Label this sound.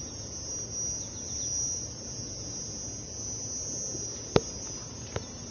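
insects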